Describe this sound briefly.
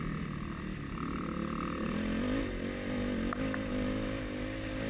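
Enduro dirt bike engine pulling along a trail, its pitch repeatedly rising and falling as the rider works the throttle.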